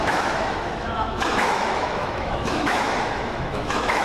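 Squash rally: sharp smacks of the racket hitting the ball and the ball striking the court walls, coming every second or so, often two close together.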